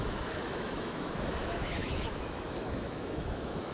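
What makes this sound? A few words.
wind and surf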